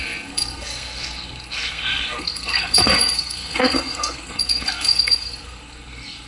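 Two cats play-fighting on a tile floor: sharp knocks and scuffling, a few short high cries, and the kitten's small collar bell jingling through the tussle. A noise is already fading at the start, and the scuffle dies down near the end.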